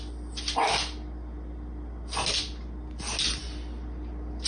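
French bulldog stamping its paws on a tile floor, the nails clicking and scrabbling in about five short bursts. One short bark comes a little over half a second in and is the loudest sound.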